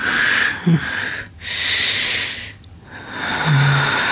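A drowsy man's heavy breaths as he is being roused from sleep: three long breathy exhales, with a short low grunt about a second in and a longer one near the end.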